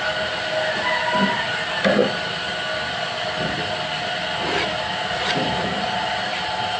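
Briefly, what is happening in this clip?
A few light knocks as a steel ruler and marker are handled on a laminated wooden board.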